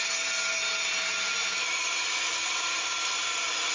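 Angle grinder with a diamond cutting disc cutting through a concrete edging stone: a steady grinding noise under load.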